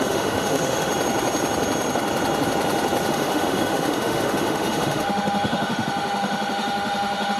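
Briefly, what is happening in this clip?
Boeing CH-47 Chinook tandem-rotor helicopter running.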